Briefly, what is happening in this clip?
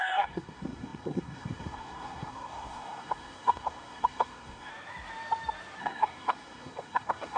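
Six-month-old gamefowl stags (young roosters) crowing.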